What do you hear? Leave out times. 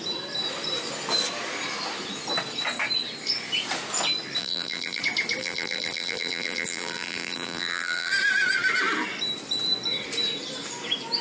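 Songbirds singing: rapid trills and chirps.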